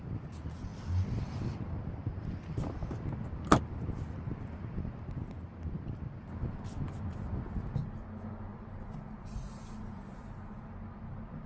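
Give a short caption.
Soft handling noise from hands sewing crocheted yarn pieces together with a metal tapestry needle, over a low, uneven rumble with a few faint small clicks.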